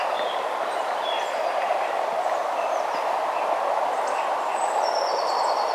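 Small birds chirping faintly over a steady rushing background noise, with a short trill about three and a half seconds in.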